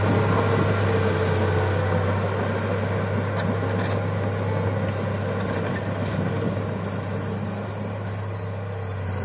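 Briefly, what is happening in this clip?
Komatsu D31P crawler bulldozer's diesel engine running steadily under load as it pushes soil with its blade, with clanking from its steel tracks.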